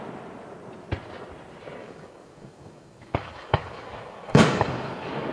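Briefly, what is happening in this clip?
Aerial firework shells bursting: about a dozen sharp bangs in irregular groups, each trailing off in a fading echo.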